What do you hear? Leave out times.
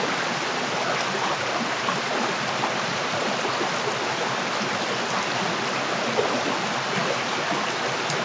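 Mountain valley stream running steadily, an even rush of flowing water.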